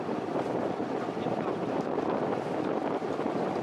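Steady rushing noise of a boat under way on a river, with wind buffeting the microphone.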